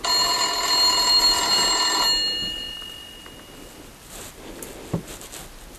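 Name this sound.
telephone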